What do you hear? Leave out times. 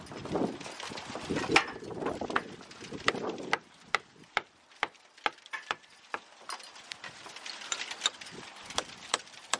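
Lump hammer repeatedly striking a damaged clay brick set in a wall, a quick, irregular run of sharp knocks. The brick breaks up and its pieces rattle loose as it is knocked out for replacement.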